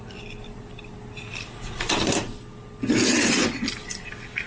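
Small die-cast metal Matchbox cars clinking together as one is put down and another picked from a pile: a sharp clack about two seconds in, then a brief rattling shuffle about a second later.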